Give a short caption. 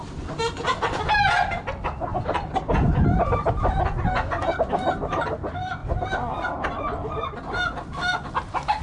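Backyard chickens.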